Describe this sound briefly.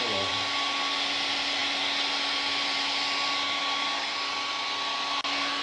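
Handheld hair dryer blowing steadily, a rush of air with a constant motor whine, swelling slightly as it is moved around the head.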